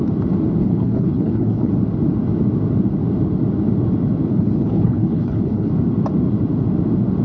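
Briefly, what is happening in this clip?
Steady cabin drone inside a Boeing 737-700 heard from a seat over the wing: the CFM56-7B engines and the rush of air along the fuselage during the descent toward landing.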